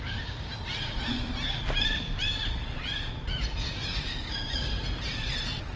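A monkey giving a run of short, high-pitched calls, each rising and falling in pitch, several a second, loudest about one and a half seconds in.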